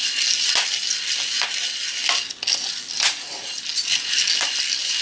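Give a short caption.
Coffee beans being stirred with a wooden stirrer in a hot cast iron pan: a steady rustling, sizzling rattle of roasting beans.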